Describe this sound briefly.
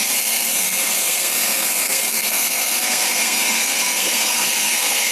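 Vertical band saw running and cutting through a log, a steady high hiss with no letup.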